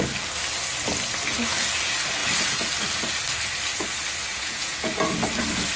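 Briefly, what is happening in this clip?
Pork and potato pieces sizzling as they fry in a pan, stirred with a spatula that scrapes and knocks against the pan many times.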